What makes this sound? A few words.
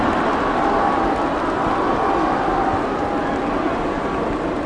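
crowd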